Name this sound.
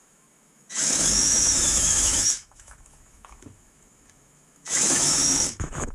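power drill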